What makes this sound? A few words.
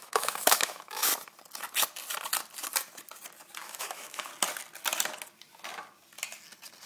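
plastic packaging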